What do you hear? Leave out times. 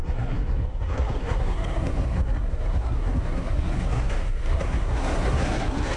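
Wind buffeting the microphone with a steady low rumble, while an electric commuter train approaches from a distance.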